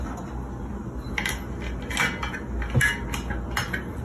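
Small clinks and knocks of a glass whiskey bottle and tasting glass handled on a tabletop: five short taps, the two loudest about two and three seconds in.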